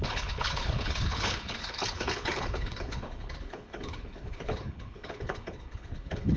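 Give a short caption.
Quad bike engine running at idle.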